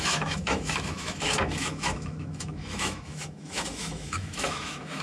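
Plastic blower-fan housing being worked into place by hand over the generator's cooling fan: irregular rubbing and scraping of plastic with small knocks and clicks.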